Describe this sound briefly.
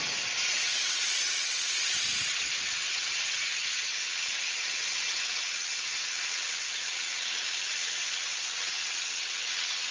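A Victorian Railways R class steam locomotive venting steam.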